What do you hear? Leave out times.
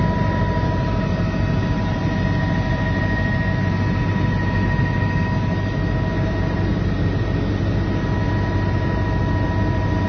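Helicopter in flight heard from inside the cabin: a steady, deep noise of the rotor and engine with a few steady whining tones over it.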